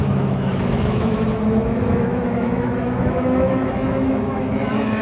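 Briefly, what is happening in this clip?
Race cars running laps on an oval track.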